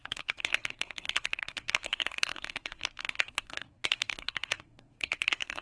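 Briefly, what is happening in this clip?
Typing on a KBD75 V3.1 mechanical keyboard with lubed Gateron Ink linear switches, a polycarbonate plate and GMK keycaps: fast, dense key clacks.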